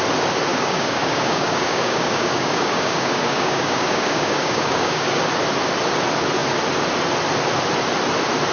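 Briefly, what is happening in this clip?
Steady, even rush of running water, unchanging throughout, with no duck calls heard over it.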